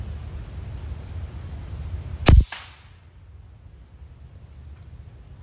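A single shot from an Edgun Leshiy 2 .25-calibre pre-charged pneumatic air rifle: one sharp crack about two seconds in, with a brief tail, taken at a squirrel in the treetops.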